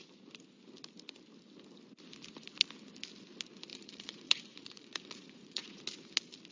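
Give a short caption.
A fine brush dabbing and scratching on watercolour paper.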